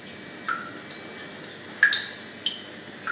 We took our tiny Eriba on the North Coast (of Scotland) 500 and holed up here for the night. It was raining really hard but I braved the wet to go for my late night pee in the campsite loos. It was deserted and as I stood there I was entertained by the tune being played in the very slow filling cistern: drip, driplet, drippity, drip, drip. It was great and a big contrast to the wild lashing rain outside. I used my iPhone 5 to record this mono track
Achnasheen, UK, 5 May 2016, 23:20